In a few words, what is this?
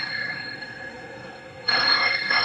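telephone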